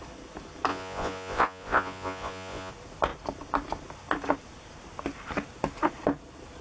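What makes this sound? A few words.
pop-it toy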